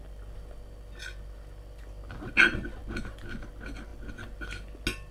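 Knife and fork clinking and scraping on a plate as food is cut, a run of short clicks and chinks starting about halfway through, the loudest one just after it starts.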